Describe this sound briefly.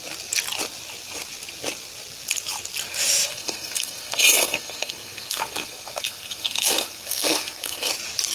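Close-miked chewing of rice and paneer curry eaten by hand: wet mouth clicks and lip smacks at irregular intervals.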